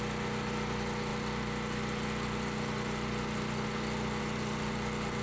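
A small engine running steadily at a constant speed, with a low, even hum.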